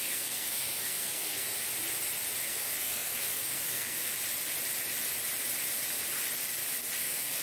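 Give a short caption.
Heavy rain pouring steadily onto stone paving and gravel, a dense, even hiss.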